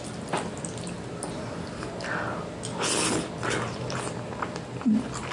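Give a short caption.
Knife and fork clicking and scraping against a plate at irregular intervals, with wet mouth sounds of eating between the clicks.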